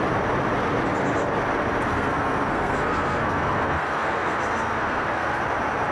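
Steady outdoor background noise, an even rush with no distinct events, dropping a little about three and a half seconds in.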